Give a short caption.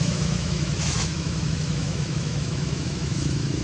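An engine running steadily with a low hum.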